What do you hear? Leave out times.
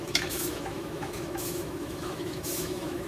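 Piyaju fritters deep-frying in a wok of hot oil, sizzling in repeated short hissy spurts. A metal perforated ladle stirs them and lifts them out, with a few sharp clinks against the wok, over a steady low hum.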